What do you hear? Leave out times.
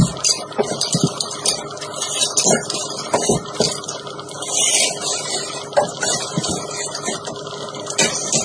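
Foam carpet pad being handled and worked by hand on a concrete floor: irregular soft knocks and scuffs with a couple of brief rasping sounds.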